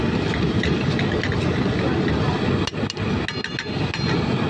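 A metal ladle and tongs clinking and scraping against a small steel pan of keema, with a cluster of sharp clinks about three to four seconds in, over a steady low roar.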